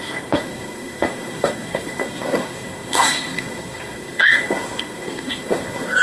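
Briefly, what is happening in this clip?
Baby's short high squeals during play.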